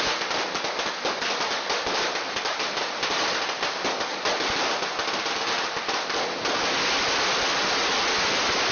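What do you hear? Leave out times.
A long string of firecrackers exploding in a rapid chain of bangs.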